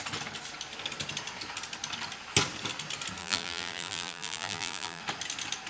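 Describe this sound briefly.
Small battery-powered 3D-printed toy robots shuffle-walking: a steady, fast, faint ticking from the TT gear motor and the ratchets in the plastic feet. A few sharper plastic knocks come in.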